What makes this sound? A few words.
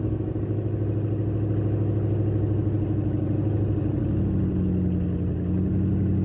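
car exhaust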